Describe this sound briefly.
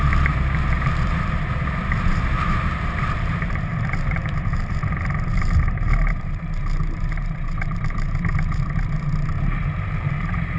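Vehicle driving steadily on a winding mountain road: a low engine drone mixed with rushing wind and road noise on an outside-mounted action camera's microphone.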